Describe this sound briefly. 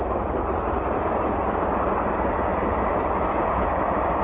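BR Britannia-class Pacific steam locomotive 70013 Oliver Cromwell working hard at speed with a passenger train.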